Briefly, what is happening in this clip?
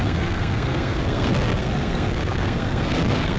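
Loud, steady rush of wind through an aircraft's open jump door in flight, blended with the drone of its engines and buffeting on the microphone.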